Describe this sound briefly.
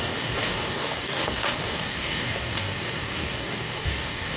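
Folding metal camp table parts clicking and knocking now and then as the table is unfolded and assembled, over a steady hiss of outdoor background noise.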